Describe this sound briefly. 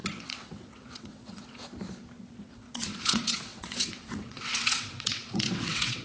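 Dry kibble rattling and clattering inside a plastic Bob-A-Lot wobbling treat dispenser as a puppy noses and paws it across a hardwood floor, in irregular bouts of rattling with quieter pauses between. A faint steady low hum runs underneath.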